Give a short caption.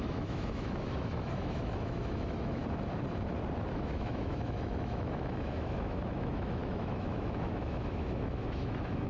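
Steady rush of wind on the microphone over the Suzuki Access 125 scooter's single-cylinder engine held at full throttle, cruising near its top speed.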